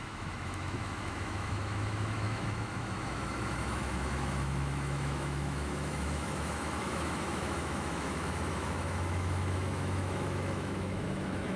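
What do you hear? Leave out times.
NI Railways Class 3000 diesel multiple unit departing and passing close, its underfloor diesel engines running hard and changing note as it pulls away.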